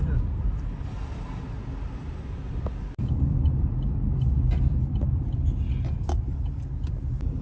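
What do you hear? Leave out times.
Steady low rumble of a car driving, engine and road noise heard from inside the cabin.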